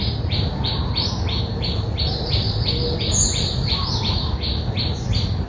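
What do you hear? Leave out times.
Small birds chirping.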